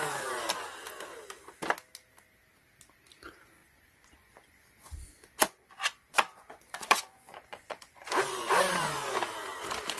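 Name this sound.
toy blaster motor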